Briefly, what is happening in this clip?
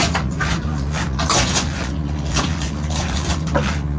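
Pet brush stroking through a cat's fur.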